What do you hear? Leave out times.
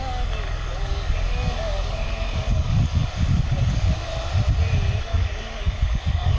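A portable Aditya radio held up close and switched on loud, giving out a dense, distorted broadcast buried in static, with a faint wavering voice in it.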